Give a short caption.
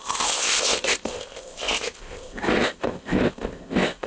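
Biting and chewing a crunchy cereal treat bar made of crispy rice cereal, close-miked.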